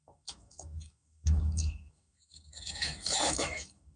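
Eating by hand: a few short, soft squishing and scraping sounds as fingers mix rice and curry on a steel plate. The loudest cluster comes about three seconds in.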